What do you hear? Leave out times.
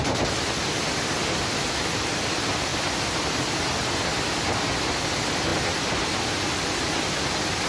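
New Year's Eve fireworks and firecrackers going off so densely that the bangs merge into one loud, continuous crackling noise.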